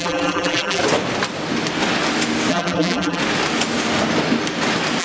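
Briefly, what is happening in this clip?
Offset printing press running: steady, rhythmic mechanical clatter with dense clicking over a pulsing hum.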